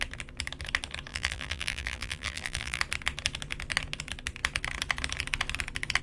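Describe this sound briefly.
Fast, continuous typing on a Zoom 65 mechanical keyboard with a polycarbonate plate and GMK keycaps, first on lubed Akko Jelly Black linear switches: a high-pitched, clacky stream of keystrokes.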